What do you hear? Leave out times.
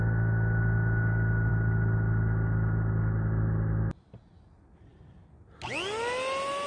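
DeWalt D26676 corded electric hand planer running as it planes a rough pallet board, a steady deep hum.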